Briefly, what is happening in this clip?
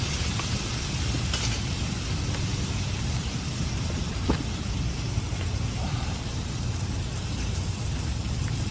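Steak sizzling in a hot carbon steel frying pan over a wood fire.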